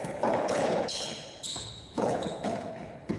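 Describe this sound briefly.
Racquetball rally in an enclosed court.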